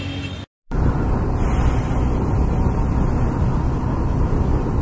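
Hero Xtreme 160R motorcycle on the move: steady wind and road rush on the rider's microphone with the single-cylinder engine running underneath, cutting in abruptly just under a second in after a brief dropout.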